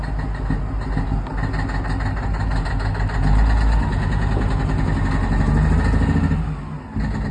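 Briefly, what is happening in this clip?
Semi-truck's big diesel engine running loudly through tall straight exhaust stacks, blowing black smoke. It keeps a steady, deep, uneven drone.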